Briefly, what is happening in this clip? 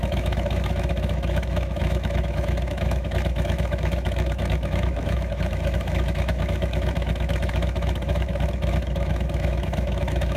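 1996 Dodge Viper GTS's V10 engine idling steadily through a Corsa exhaust, heard from just behind the twin center tailpipes.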